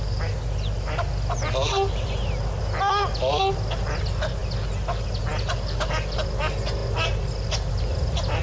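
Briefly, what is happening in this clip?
Yellow-billed duck quacking: a handful of short calls.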